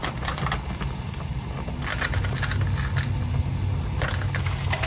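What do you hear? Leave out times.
Small kitchen handling sounds.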